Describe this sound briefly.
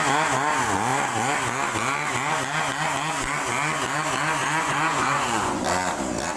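Chainsaw engine running, its pitch repeatedly dropping and recovering as it is revved and loaded, the sound of a saw cutting up a fallen tree.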